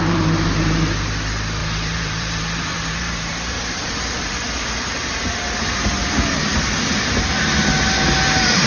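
Puffing Billy narrow-gauge steam locomotive approaching and crossing a timber trestle bridge overhead, hissing steam with the running noise of the train, growing louder toward the end.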